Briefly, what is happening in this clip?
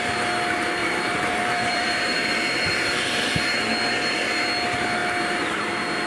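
Shark DuoClean stick vacuum running steadily while pushed over a tile floor: a constant rushing suction with a steady motor whine at two pitches, one mid and one high.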